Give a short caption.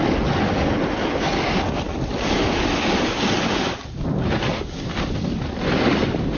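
Wind rushing over a GoPro's microphone while riding a snowboard down a groomed piste, with the board's edges scraping over the packed snow in repeated surges.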